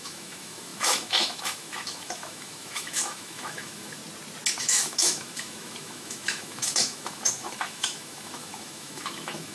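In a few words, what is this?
lollipop sucking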